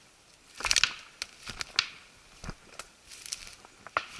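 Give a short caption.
Footsteps crunching through dry reeds and brush, with irregular bursts of rustling and crackling.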